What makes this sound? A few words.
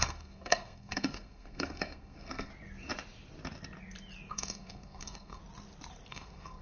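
chewing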